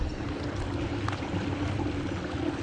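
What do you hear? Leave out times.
Water gurgling and lapping against a small aluminium boat's hull.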